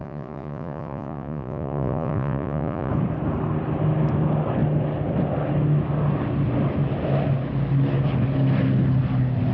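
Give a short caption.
Avro Lancaster's four Rolls-Royce Merlin V12 engines droning as the bomber flies past.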